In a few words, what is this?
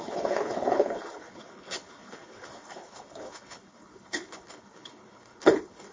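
pouring water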